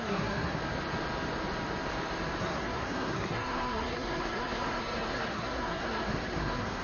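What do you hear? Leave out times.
Electric RC motor glider in flight, heard from its onboard camera: a steady rush of air with several steady tones and a high whine that drifts up and down in pitch.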